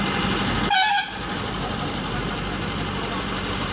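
Steady engine and road noise inside a moving bus's cab, with one short, loud horn blast about a second in, a wavering tone lasting about a third of a second.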